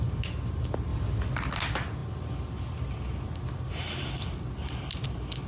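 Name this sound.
toy bricks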